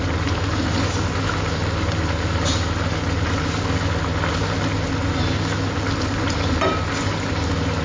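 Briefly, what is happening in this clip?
Chicken feet and giblets sizzling and bubbling in a reducing sauce in a non-stick wok.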